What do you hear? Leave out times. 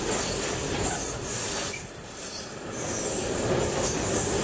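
Yellow Network Rail ballast wagons of an engineering train rolling past, wheels running on the rails with a clatter, and a thin high-pitched wheel squeal coming and going over the top.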